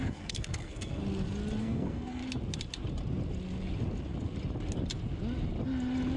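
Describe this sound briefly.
Wind rushing over the microphone of a handlebar camera on a moving bicycle, with the rider humming a string of low notes and a few sharp clicks and rattles from the bike.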